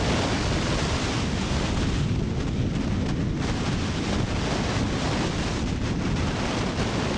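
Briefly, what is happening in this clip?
Heavy, steady wind buffeting a moving microphone, a loud rumble and hiss with no clear tone.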